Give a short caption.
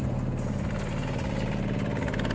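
A boat tractor's 20 hp Chinese diesel engine running steadily, its sound swelling slightly a few times.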